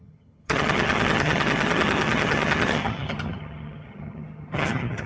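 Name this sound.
rifle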